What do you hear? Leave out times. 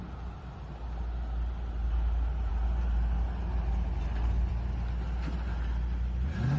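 1956 Ford F100 pickup driving past with its engine running in a low rumble.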